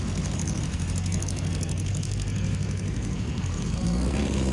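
Engines of 1950s racing sports cars running at low speed as the cars creep past in a line. Near the end one engine's note rises and then falls as a car passes close.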